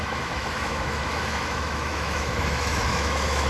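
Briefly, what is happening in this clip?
Heavy diesel construction machinery running steadily, with a deep engine drone under the clatter and noise of work.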